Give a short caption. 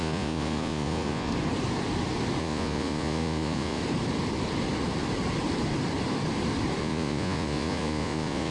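Water pouring over a river dam spillway: a steady, unbroken rushing noise.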